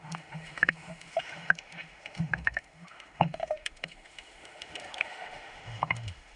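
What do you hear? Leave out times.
Water sloshing and gurgling around a camera held at and just under the sea surface, with splashes and scattered sharp clicks as it moves.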